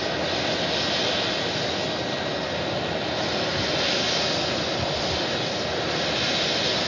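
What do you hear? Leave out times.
JetCat PHT3-3 model turboshaft turbine of a large radio-controlled AW139 helicopter running steadily with its five-blade main rotor and four-blade tail rotor turning, a high turbine whine over the rotor noise.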